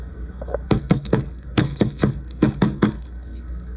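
Cornstarch chunks crunching and cracking: nine sharp crunches in three quick groups of three.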